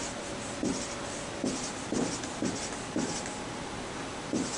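Dry-erase marker tapping dots onto a whiteboard: a run of faint, short taps, about one every half second, with a longer gap before the last tap near the end.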